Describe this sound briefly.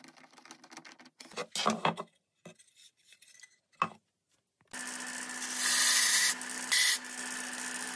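Scattered light clicks and knocks of wood being handled.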